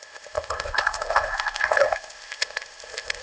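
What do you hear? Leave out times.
Water sloshing and bubbling heard through an underwater camera housing.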